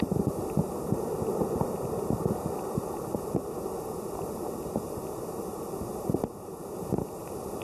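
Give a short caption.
Muffled underwater ambience of a shallow tidepool.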